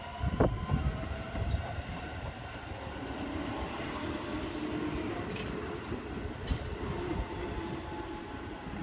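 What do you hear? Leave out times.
Keio Line electric commuter train running past: the traction motors whine in several tones that shift in pitch, over a steady rumble of wheels on rail.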